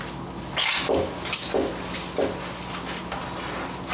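Bare hands kneading a wet paste of ground meat and soaked bulgur for kibbeh in a metal pan: a series of irregular soft squelches, fewer and fainter in the second half.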